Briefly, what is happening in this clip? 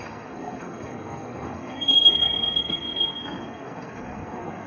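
Škoda 15T tram passing slowly, its steel wheels squealing on the rails.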